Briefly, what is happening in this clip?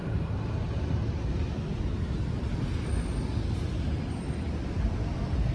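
City street traffic: a steady rumble of vehicles.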